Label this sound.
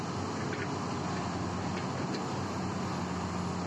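dump truck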